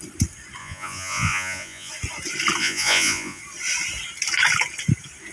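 Ladle stirring a thick broth in a metal wok: faint scraping and liquid sloshing with a few sharp knocks of the ladle against the pan.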